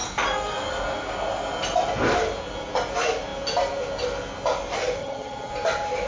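Electric hair clippers running with a steady hum while cutting hair, with a few sharp clicks and knocks.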